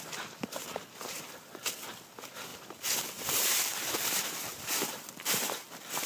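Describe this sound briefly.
Footsteps through dry grass.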